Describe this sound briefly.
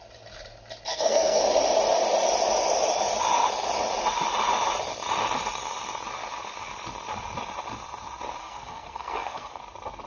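Bosch Tassimo Vivy 2 capsule machine ending a milk T-disc cycle: a soft hiss.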